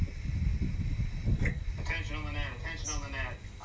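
Low rumble of wind buffeting the microphone, then a voice speaking from about two seconds in.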